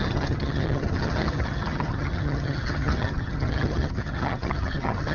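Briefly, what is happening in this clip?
Mountain bike descending a dry dirt trail, its tyres rolling over dirt and leaf litter. The bike rattles and clatters over bumps all the way down, over a heavy low rumble of wind on the camera microphone.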